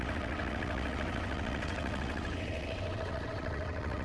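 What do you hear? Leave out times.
14 hp Nibbi MAK 17 walking tractor running steadily under load, driving a Belloni MTP 700 flail shredder that cuts through lawn grass.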